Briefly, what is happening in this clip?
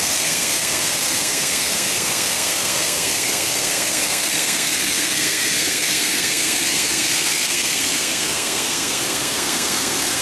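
Steady rushing of a waterfall cascade pouring into a river pool.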